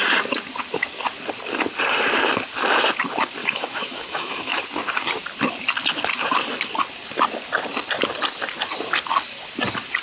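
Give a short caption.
Two people eating noodles with chopsticks, with several loud slurps of noodles and steady chewing and small mouth clicks in between.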